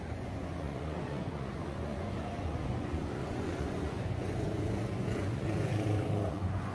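Road traffic driving past: car, van and motorcycle engines with tyres rumbling over cobblestones. It is steady and grows a little louder toward the end.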